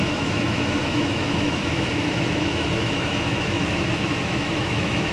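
A steady droning hum with hiss, unchanging throughout, that cuts out to silence for a moment near the end.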